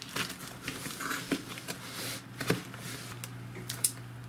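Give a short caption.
A taped cardboard parcel being handled and opened by hand: scattered clicks, knocks and rustles of tape and cardboard flaps.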